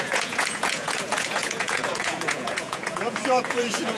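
Spectators clapping in an uneven patter of many separate claps, over crowd voices and a short call near the end.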